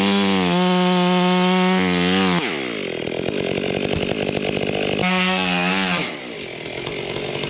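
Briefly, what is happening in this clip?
Gas chainsaw revved to full throttle in about six bursts, cutting wood, and dropping back toward idle between them.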